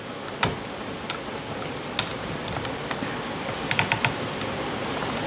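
Sharp plastic clicks from an ASUS U32U laptop as it is operated: a few single clicks spaced out, then a quick run of four about three and a half seconds in, over a steady hiss.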